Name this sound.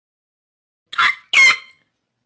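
wolf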